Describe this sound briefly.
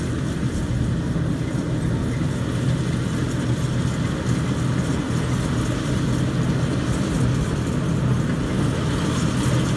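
Agrotech rice combine harvester running steadily as it drives closer, its engine drone and machinery noise growing gradually louder throughout.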